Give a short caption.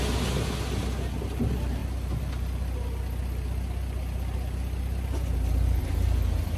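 Heavy diesel engines of earthmoving machinery (bulldozer and dump trucks) running with a steady low drone that shifts in speed.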